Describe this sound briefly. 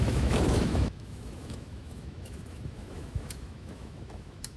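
Wind buffeting the microphone, with rustling and sharp clicks from a tent and its poles being pitched. The sound comes in several abruptly cut sections.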